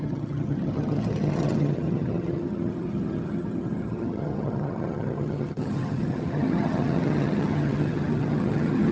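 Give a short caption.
Automatic tunnel car wash heard from inside the car: cloth brush strips slap the body and glass in a rapid, regular beat over water spray.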